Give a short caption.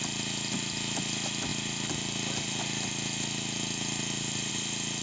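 Portable gasoline hydraulic power unit running steadily while it drives a hydraulic rescue ram rolling a car's dash.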